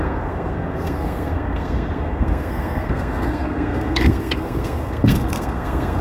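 Footsteps on a plywood subfloor: two dull thumps about a second apart, over a steady low rumble.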